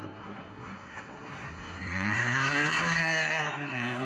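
Small hatchback rally car's engine accelerating hard out of a slow turn: the revs climb steeply about two seconds in, dip briefly near the end as it shifts up, then climb again.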